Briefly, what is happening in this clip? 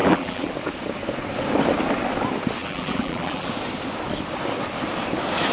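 Wind rushing over a phone microphone while the filmer slides down a groomed ski slope, with the scraping hiss of sliding on snow swelling a few times.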